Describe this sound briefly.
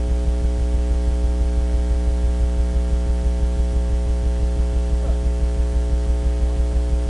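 Loud steady electrical mains hum and buzz, a low drone with a stack of steady overtones above it, pulsing quickly and evenly without change.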